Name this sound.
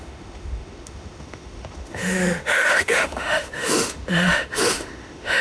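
breathing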